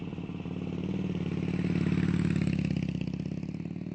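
Motorcycle engine running with a fast, pulsing beat, its revs swelling about two seconds in and then easing off.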